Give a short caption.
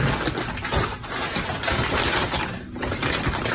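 Brown kraft packing paper being crumpled and crinkled by hand, an irregular crackling that comes in bursts.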